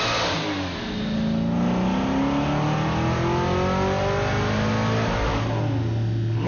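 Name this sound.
car engine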